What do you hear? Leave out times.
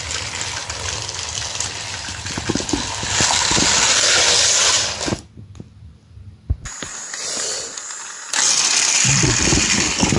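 Motorised toy train engine running on plastic track with a steady hum.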